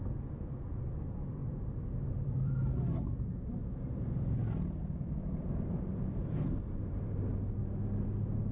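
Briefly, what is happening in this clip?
Hyundai Elantra being driven: steady engine and road rumble.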